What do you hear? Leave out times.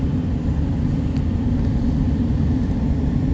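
Car driving along a road: a steady low rumble of road and engine noise, heard from inside the cabin.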